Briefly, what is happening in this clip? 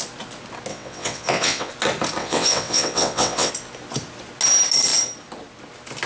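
Hand ratchet with an 8mm socket and extension unscrewing the side-mirror mounting nuts: runs of quick ratchet clicks and small metal clinks.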